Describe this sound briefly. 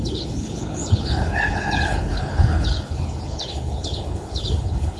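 Birds calling: many short rising chirps repeating throughout, with a few longer, lower calls.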